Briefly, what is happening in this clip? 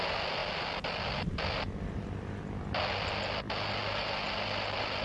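Air-band radio static hiss, the squelch opening and cutting off abruptly again and again, over a low rumble.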